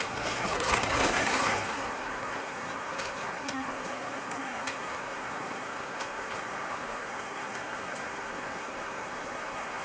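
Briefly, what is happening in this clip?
Ride noise inside a shuttle bus: steady engine and road noise with a faint steady whine and scattered light rattles and clicks.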